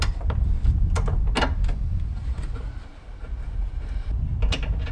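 Scattered clicks and knocks from a ratcheting gear wrench working a bolt on a car's plastic factory airbox, over a low steady rumble.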